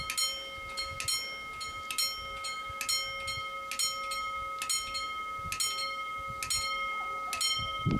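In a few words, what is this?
level crossing bell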